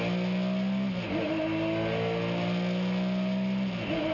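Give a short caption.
Porsche 996 GT3 Cup's flat-six engine from inside the cockpit.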